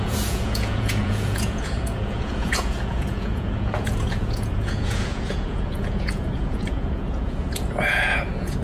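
A person chewing food close to the microphone, with many small wet clicks. Near the end comes a short, louder rush of noise.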